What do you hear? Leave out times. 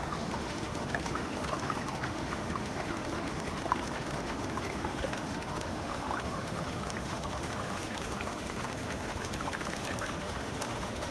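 Creek water rushing and trickling over a gold-prospecting sluice box, with scattered small ticks.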